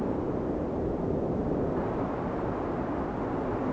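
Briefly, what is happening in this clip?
Steady, low rushing wind of a snowstorm, rising and easing slightly.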